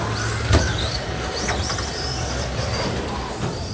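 Electric RC short-course racing trucks running on the track, their motors whining and rising and falling in pitch as they speed up and slow down. A single sharp knock comes about three-quarters of a second in, over a steady low hum.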